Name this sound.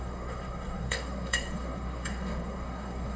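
cutlery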